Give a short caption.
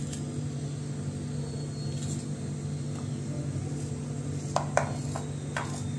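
Small knife scraping and clicking as potatoes are peeled by hand.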